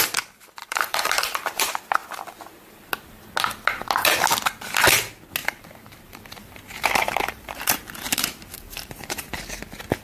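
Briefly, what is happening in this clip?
Plastic foil wrappers of Kinder Joy eggs crinkling and tearing as they are handled and peeled open, in irregular bursts, with a few sharp clicks between them.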